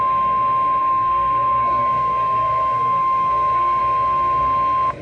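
NOAA Weather Radio warning alarm tone, the steady 1050 Hz tone that announces a warning, coming through a Midland Public Alert weather radio's speaker. It is one unbroken high tone about five and a half seconds long that cuts off abruptly, followed by a short low thump.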